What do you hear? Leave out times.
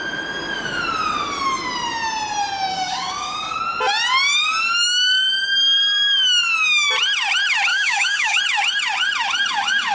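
UK police car sirens.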